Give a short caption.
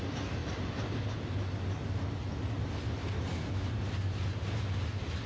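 Double-stack container train's well cars rolling past, a steady heavy rumble of wheels on rail.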